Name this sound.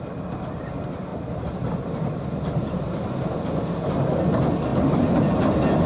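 steam train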